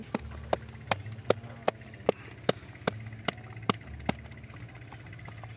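Dough being slapped flat between the palms for a large roti, about eleven sharp, evenly spaced slaps that stop after some four seconds, over a steady low hum.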